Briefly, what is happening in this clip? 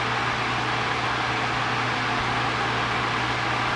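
Steady low hum and hiss of background noise.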